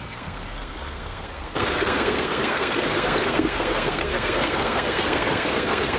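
River water running, turning suddenly louder a couple of seconds in.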